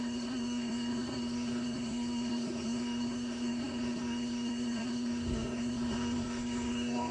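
Electric potter's wheel spinning, its motor giving a steady hum.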